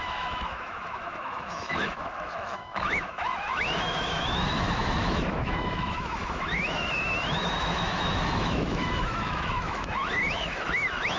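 Electric motor of a Losi Lasernut RC truck heard from onboard, its whine sweeping up sharply in pitch with each burst of throttle and holding high, several times, over a steady rush of wind and tyres spraying dirt.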